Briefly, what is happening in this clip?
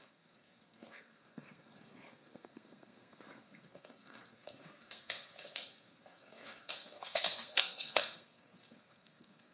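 A dog nosing and batting a cat's lattice ball toy across a rug and wood floor, the ball rattling in short irregular bursts among clicks and knocks.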